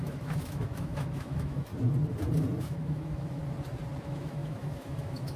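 Steady low fluttering hum throughout, with scattered light clicks and knocks from a screwdriver and a ceiling fan blade being handled.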